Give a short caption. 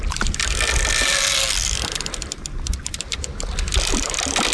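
Fishing reel clicking while a hooked steelhead is fought on a bent rod.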